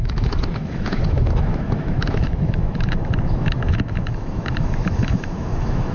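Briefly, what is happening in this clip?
Wind buffeting the microphone of a helmet-mounted camera as a full-suspension mountain bike descends a rough dirt trail at speed, with the rattle and clatter of the bike over bumps.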